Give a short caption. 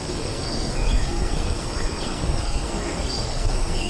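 Insects droning steadily at a high pitch.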